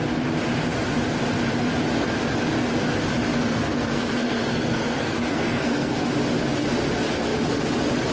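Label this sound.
spinning frame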